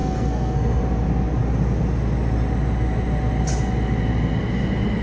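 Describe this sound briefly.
Yokohama Municipal Subway 4000 series train running, heard from inside the car: a steady low rumble of wheels on rail.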